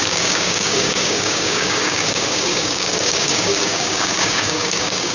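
Oil sizzling faintly around kuzhi paniyaram frying in the wells of a paniyaram pan, with a few faint clicks.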